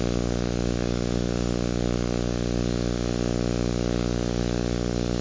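Steady electrical hum with a string of even overtones, unchanging throughout: background hum in an old film soundtrack rather than the welding arc itself.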